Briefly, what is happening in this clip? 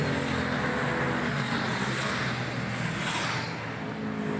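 Touring motorcycles passing by on the road in a procession, their engines running steadily.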